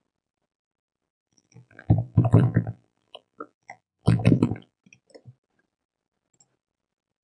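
Computer keyboard typing: two quick runs of keystrokes, about one and a half and four seconds in, with scattered single key or mouse clicks between and after.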